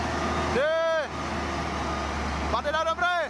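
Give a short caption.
A Shacman X3000 tractor unit's diesel engine running with a steady low drone as the truck moves slowly.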